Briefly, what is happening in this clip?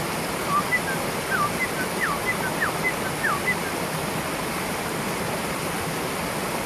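A shallow stream rushing over a small rocky cascade, a steady hiss of running water.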